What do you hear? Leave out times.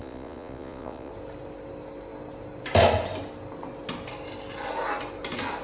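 Steel cookware handling.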